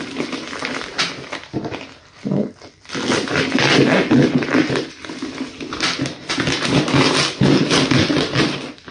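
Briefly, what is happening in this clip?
A tightly wrapped parcel being cut open with a knife: its plastic and paper wrapping crinkles and tears in irregular bursts, stopping and starting as it is worked free.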